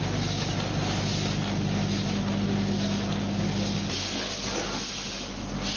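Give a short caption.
Snack packing machine's vibratory feeders and multihead weigher running, with puffed grain granules hissing and rattling through the feed pans over a steady low mechanical hum.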